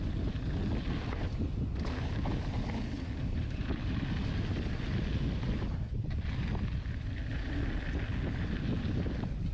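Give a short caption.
Wind rushing over the camera microphone and mountain-bike tyres rolling over a gravel trail at speed on a descent, a steady loud noise with a few brief lulls.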